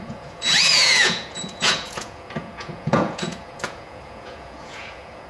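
Cordless drill-driver driving a self-tapping screw through a metal bracket into a stone resin basin: the motor runs once, briefly, pitch rising then falling. A few sharp clicks and knocks follow.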